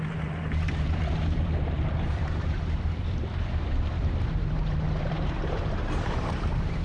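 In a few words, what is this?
electric outboard motor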